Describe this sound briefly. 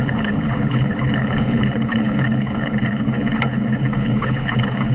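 Tkt48 steam tank locomotive under way.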